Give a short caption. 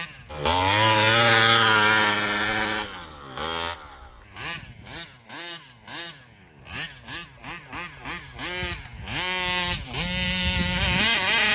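Taylor 35cc reed-valve two-stroke engine in an RC car running at high revs, its pitch rising and falling over and over.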